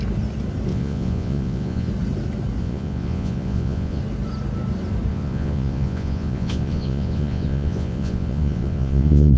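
Steady low outdoor rumble with a few faint clicks, swelling louder near the end.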